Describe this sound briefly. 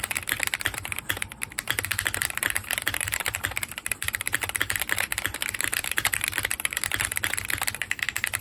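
Fast typing on a tape-modded Keychron Q1 mechanical keyboard with lubed Durock linear switches and MT3-profile keycaps: a dense, rapid run of keystrokes.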